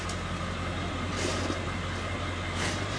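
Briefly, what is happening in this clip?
Cat 268B skid steer loader's diesel engine running steadily, a low drone, as it pushes snow.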